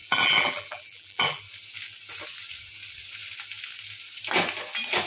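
Diced ridge gourd and potato sizzling in hot oil in a metal wok, with a flat metal spatula scraping against the pan as they are stirred. There are several scrapes: the loudest is just after the start, another about one and a half seconds in, and a cluster near the end.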